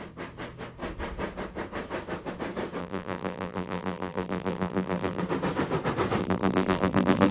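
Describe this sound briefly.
Terrier steam tank locomotive working a train.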